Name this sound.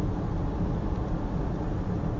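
car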